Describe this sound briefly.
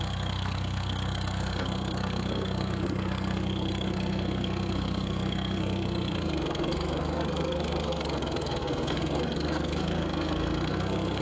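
Small 1930s crawler trail tractor's engine idling steadily.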